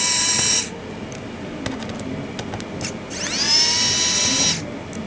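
Electric precision screwdriver whirring in two short runs, backing out the T5 Torx screws of a laptop's bottom panel. The first run stops about half a second in. The second starts near the middle and lasts about a second and a half, its whine rising in pitch as the motor spins up. Faint small clicks come between the runs.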